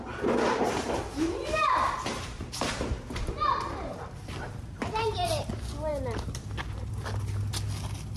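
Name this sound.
children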